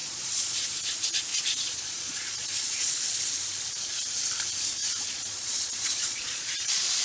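Garden hose spray nozzle jetting water onto the water in a concrete bird bath basin, a steady hiss of spray and splashing.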